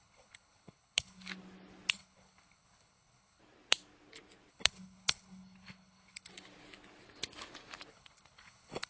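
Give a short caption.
Soft tapping and button pressing: sharp, irregular clicks, sometimes in quick runs, over a faint steady hum.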